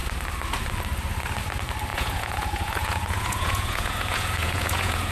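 Light rain pattering in scattered drops, faint, over a low steady rumble.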